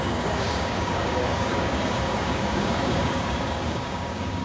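Steady city street traffic noise, cars and trucks running past, fading out near the end.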